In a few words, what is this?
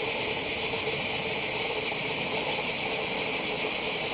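cicada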